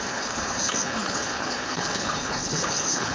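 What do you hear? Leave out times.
Crickets and other insects chirring in a steady high drone, with a few faint clicks.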